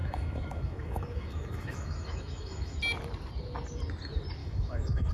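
Outdoor bankside sound: wind rumbling on the microphone, with a few faint bird chirps. Near the end comes a louder rush of low noise and two short, sharp high-pitched bursts.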